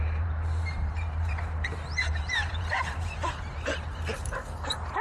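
Short, high animal calls, several quick yips and squeals from about two seconds in, the loudest near the end, over a steady low rumble.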